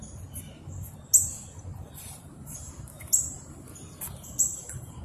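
Birds chirping: short, high-pitched chirps every second or so, a few standing out louder than the rest.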